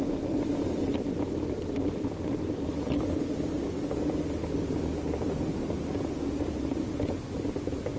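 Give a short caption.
Model diesel multiple unit running along the layout's track: a steady rumble of motor and wheels with a few sharp clicks, fading as the train slows toward the buffer stop.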